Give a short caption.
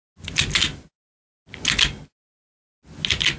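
Keys of a Georgi stenographic keyboard clacking as chords are struck.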